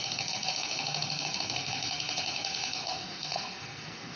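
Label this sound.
computer mouse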